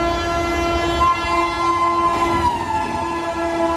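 Electric locomotive's air horn sounded in one long multi-tone blast as an express train runs through at speed. The horn's pitch drops about two and a half seconds in as the locomotive passes, and it cuts off near the end, over the noise of the passing train.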